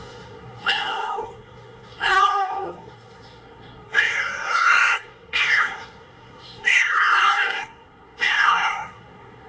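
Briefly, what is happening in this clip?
A cat meowing over and over.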